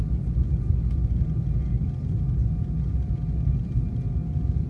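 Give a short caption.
Cabin noise inside an Embraer E190 airliner on approach: a steady low rumble of the jet engines and airflow.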